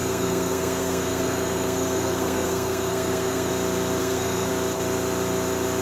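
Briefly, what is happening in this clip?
Steady electrical hum with hiss: room tone carrying mains hum and several steady buzzing tones.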